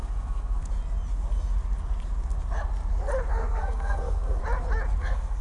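A dog whining and yipping in a run of short high cries from about three seconds in, over a steady low rumble.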